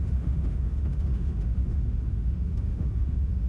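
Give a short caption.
Cabin rumble of an Airbus A380 on final approach.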